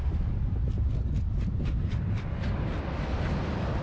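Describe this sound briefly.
Wind buffeting the microphone over steady surf.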